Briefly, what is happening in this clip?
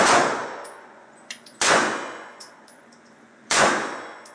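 Gunshots at a shooting range: about nine shots fired one at a time.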